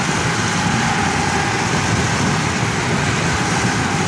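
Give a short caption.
Road noise inside a moving car.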